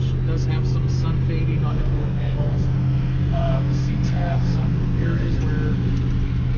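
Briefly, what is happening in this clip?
A steady low engine hum, heard from inside the cabin of a 1967 Plymouth Fury III, running at an even level without change.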